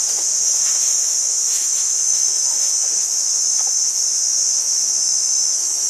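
Loud, steady chorus of insects in forest scrub: a continuous shrill, high-pitched drone that does not let up.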